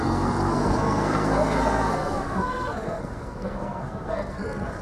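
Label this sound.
crowd voices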